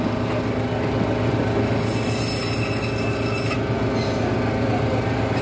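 A steady mechanical hum over a constant noisy background. A sharper high-pitched hiss or scrape rises over it a few times, each lasting about a second.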